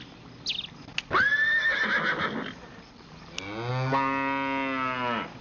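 A horse whinnies about one and a half seconds in, then a cow moos once, a long low call lasting nearly two seconds.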